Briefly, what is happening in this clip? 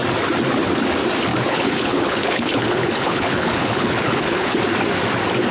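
Shallow rocky stream running steadily, with small splashes now and then from someone wading and working her hands through the water.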